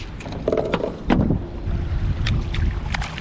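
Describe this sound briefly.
Wind rumbling on the microphone, with a run of sharp splashes and slaps at the boat's side as a striped bass held in a lip gripper thrashes at the water's surface.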